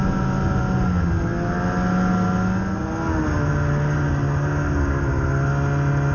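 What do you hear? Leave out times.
Snowmobile engine running continuously.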